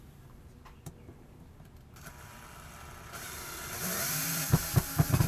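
Handheld power drill driving a screw through a small metal L bracket into the wall. The motor starts about two seconds in, gets louder and rises in pitch, with several sharp clicks near the end before it stops suddenly.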